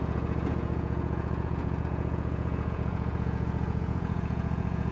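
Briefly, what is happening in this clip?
Murray riding mower's engine being started.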